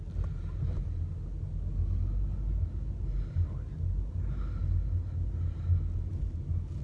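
Steady low engine and road rumble heard inside the cabin of a moving car.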